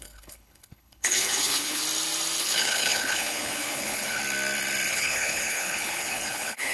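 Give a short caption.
Clicks and knocks of a thin cutting disc being fitted to an angle grinder.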